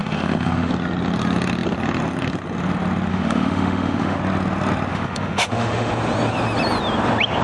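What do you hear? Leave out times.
Jet airliners on final approach passing low overhead, a steady loud rush of engine noise.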